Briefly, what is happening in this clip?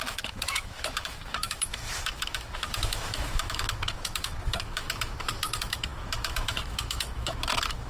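Hand-lever ratcheting come-along being cranked, its pawl clicking rapidly in runs of clicks with the strokes of the handle. It is drawing static climbing rope up to several hundred pounds of tension.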